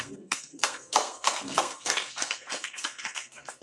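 A small group of people clapping their hands in a room, the claps quick and uneven.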